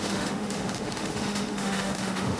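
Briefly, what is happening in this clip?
Shopping cart rolling and rattling over a supermarket floor, a steady rumble with a low, even hum under it.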